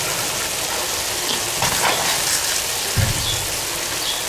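Mushrooms, shallots and ham sizzling softly in a cast iron skillet, a steady hiss with a few faint crackles and a soft knock a little after three seconds in.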